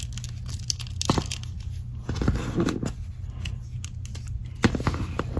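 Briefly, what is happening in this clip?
Handling noise of a plastic action figure being posed by hand.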